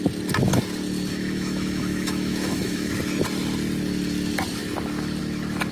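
An engine runs steadily in the background with a droning hum, under a few scrapes and knocks of a metal rake dragging soil over planted rows, the strongest about half a second in.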